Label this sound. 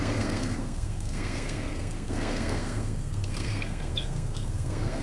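dripping water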